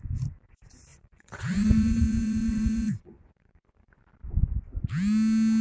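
A steady buzzing tone held at one pitch for about a second and a half, sounding twice, each time starting with a quick upward slide. There are a few soft handling knocks as well.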